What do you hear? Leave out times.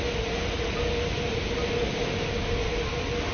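SMRT C151 train standing at the station platform, giving off a steady hum with a constant mid-pitched tone.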